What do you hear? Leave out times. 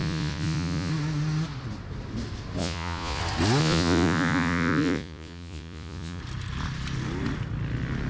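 Yamaha YZ250F 250 cc four-stroke single-cylinder dirt bike engine running under hard riding, its revs rising and falling quickly as the throttle is worked.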